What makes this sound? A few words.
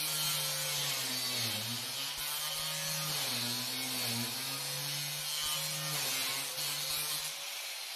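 angle grinder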